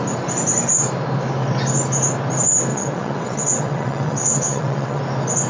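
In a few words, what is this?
chirps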